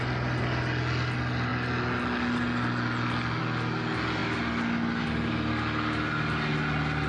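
Steady jet engine roar from an Embraer airliner climbing away after takeoff, with a low, even hum under it.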